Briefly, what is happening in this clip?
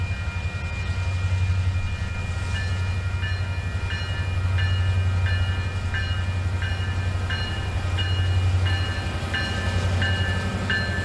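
Diesel freight train sound.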